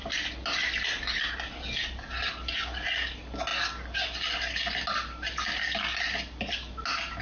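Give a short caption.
Spice-and-oil marinade being mixed by hand in a ceramic bowl, with scraping and clicking against the bowl.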